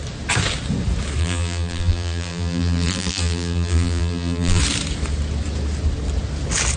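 Dry leaves crinkling and crackling as they are crumpled and handled, in a handful of short, separate rustles a second or more apart.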